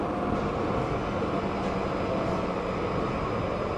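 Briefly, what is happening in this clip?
Tram running on its rails: a steady rolling rumble.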